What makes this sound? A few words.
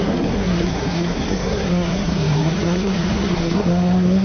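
quadcopter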